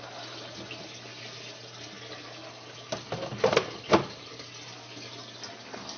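Steady trickle and splash of aquarium water running, over a low steady hum. A few sharp plastic clunks come about two and a half to three and a half seconds in as the black plastic hood panels of the aquarium light are closed and set down on the tank.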